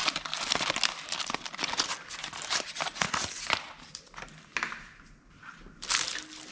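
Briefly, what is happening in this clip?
Wiring harness of a Renault J7R engine being pulled and worked free by hand: plastic conduit, cover and wires rustling and crackling in a dense run of small clicks.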